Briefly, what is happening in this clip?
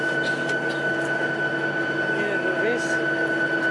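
Steady mechanical drone with a constant high whine, heard from inside an airliner's cabin while a de-icing truck sprays fluid over the wing.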